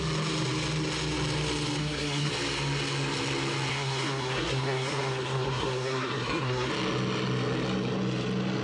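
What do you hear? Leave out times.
A Hawker Hurricane and a Supermarine Spitfire flying past together, their propeller-driven piston engines making a steady deep drone.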